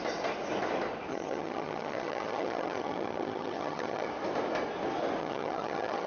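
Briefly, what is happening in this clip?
JR East E231 series electric train pulling out of a station.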